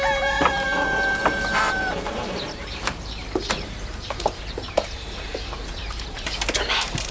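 A rooster crows once, a call of about two seconds with a wavering pitch, followed by scattered short clicks and knocks.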